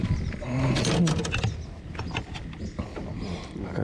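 Knocks and clatter of a bass boat's livewell lid and compartments being handled as a caught crappie is put away, with several sharp clicks in the first half, and a short low mumble about a second in.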